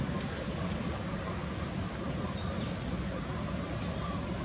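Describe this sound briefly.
Steady outdoor background noise: a low rumble with faint, scattered high chirps.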